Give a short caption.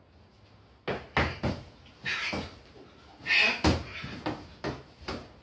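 Kicks and punches landing on a freestanding padded training dummy.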